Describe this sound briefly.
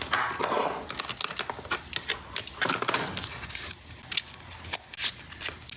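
Plastic photocard sleeves and card holders handled close to the microphone: crinkling, sliding and scraping, with many short sharp clicks and taps.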